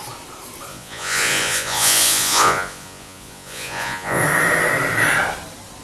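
A man's breathy, half-whispered voice in two stretches with loud breaths between, and one sharp click about five and a half seconds in.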